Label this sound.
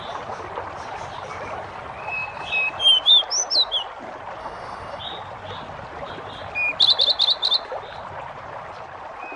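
bushchat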